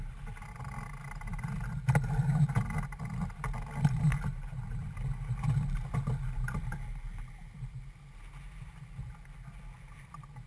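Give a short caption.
Wind noise on the microphone and water rushing along the hull of a C&C 31 sailboat under way.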